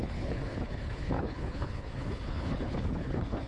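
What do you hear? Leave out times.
Wind buffeting the microphone of a moving RFN Rally Pro electric dirt bike, with a faint motor whine that glides up and down in pitch as the speed changes.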